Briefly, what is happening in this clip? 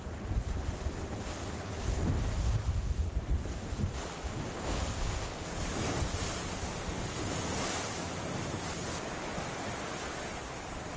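Wind buffeting the microphone over the rush of sea water around a moving sailing boat.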